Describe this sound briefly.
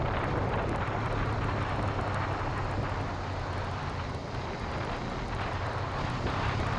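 A 2014 Honda CBR500R's 471 cc parallel-twin engine running at steady road speed, mixed with a heavy rush of wind past the camera.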